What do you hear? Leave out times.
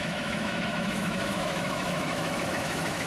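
Steam locomotive hauling a passenger train at speed: a steady running sound that swells as the train draws near.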